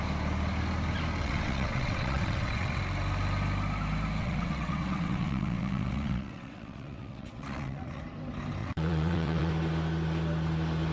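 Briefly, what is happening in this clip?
Race-truck diesel engines running at idle: a deep, steady drone that changes abruptly at a few cuts.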